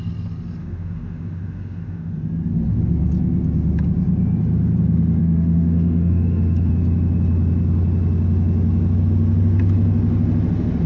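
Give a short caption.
Chevrolet 350 (5.7L) V8 exhaust note heard from inside the cab of a 1990 K1500 pickup while driving, through a new 2.5-inch exhaust with a dual in/out muffler and no catalytic converter.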